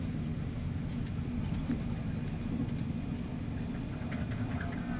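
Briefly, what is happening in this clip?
ICE 1 high-speed train running at speed, heard from inside the passenger car.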